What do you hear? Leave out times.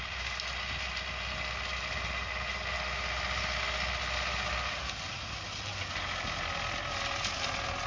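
Farm tractor engine running steadily under load as it pulls a stubble chopper through dry sunflower stalks.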